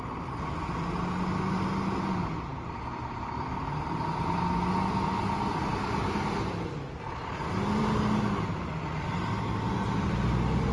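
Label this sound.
fire truck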